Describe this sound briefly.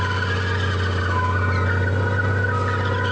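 Tractor engine running steadily under load while a side-mounted rotary disc mower cuts tall grass.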